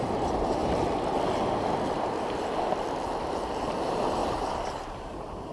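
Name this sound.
surf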